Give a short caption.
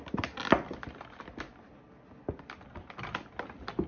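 A collapsible camping bucket being handled: irregular crinkling, clicks and knocks of its stiff coated fabric and plastic parts as it is twisted and pulled open by hand.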